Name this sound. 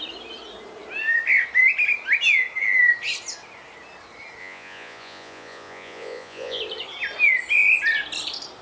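songbird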